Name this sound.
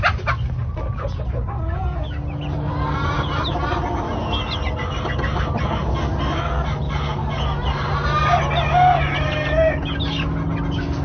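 rooster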